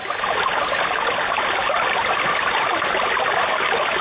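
Stream water babbling over rocks, a steady trickling wash that fades in at the start.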